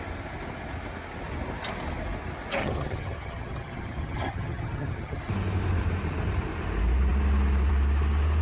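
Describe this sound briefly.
Farm tractor engine running as it drives about the yard towing a feed-mixer wagon.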